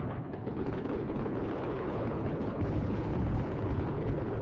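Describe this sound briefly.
Dense fireworks barrage.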